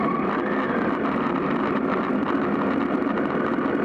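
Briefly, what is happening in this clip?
Motorcycle engine running at low speed while riding over a grassy track, steady with its pitch wavering a little as the throttle changes.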